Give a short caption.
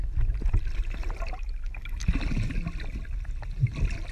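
Seawater sloshing, splashing and gurgling around a camera at the waterline as it dips in and out of the sea, over a steady low underwater rumble. A few louder rushes of splashing and bubbles come.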